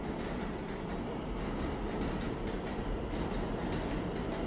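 Subway train running along the track: a steady low rumble with faint irregular clicks from the wheels.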